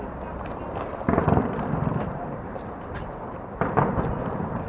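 Two sudden heavy booms about two and a half seconds apart, each trailing off in a low rumble over steady street noise. The man filming takes them for cannon being fired to celebrate.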